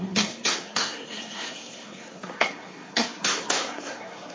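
Metal palette knife clinking and scraping against the cake turntable and its tools: about seven short, sharp strokes, a cluster near the start and another past the middle.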